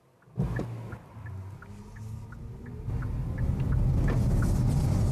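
Road and tyre noise inside the Kia EV6's cabin while driving, growing louder from about three seconds in. A faint rising whine can be heard, along with a light, regular ticking a couple of times a second.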